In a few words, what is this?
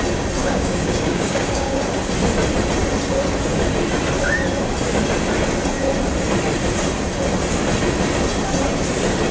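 freight train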